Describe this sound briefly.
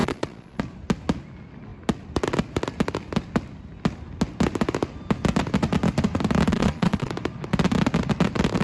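Aerial fireworks display.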